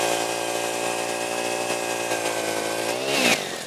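Eskimo 40cc high-compression propane ice auger engine running at a steady high speed, its pitch rising briefly near the end before it cuts off.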